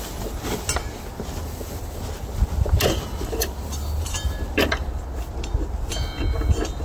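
Sharp metallic clicks and clinks as gloved hands handle a table saw's blade and the fittings in its throat opening, with a brief faint metallic ringing partway through. Four or so separate clinks, the loudest about three seconds in, over a low wind rumble on the microphone.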